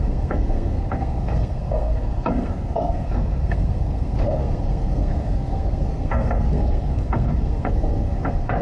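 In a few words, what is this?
ratchet wrench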